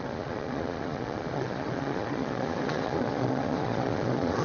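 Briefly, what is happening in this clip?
Historic tramcars running on wet street tracks, with a steady rumble of wheels on rails.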